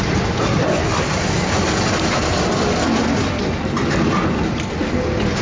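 Freight cars rolling past: a steady rumble of steel wheels on rail, with scattered clicks and knocks from the wheels and trucks.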